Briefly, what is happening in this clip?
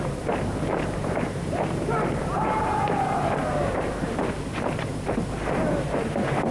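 Quick footfalls of several people running, with faint shouting voices in the background, as from a ball game being played some way off.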